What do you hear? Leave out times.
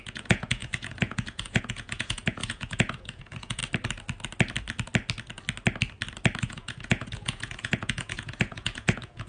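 Vortexseries VX5 mechanical keyboard fitted with Gateron Yellow linear switches being typed on fast and continuously.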